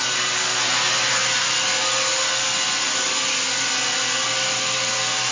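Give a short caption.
Align T-Rex 250 SE electric RC helicopter hovering: a steady whine from its electric motor and rotor over an even hiss from the spinning blades.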